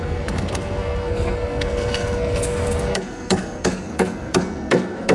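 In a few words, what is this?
hammer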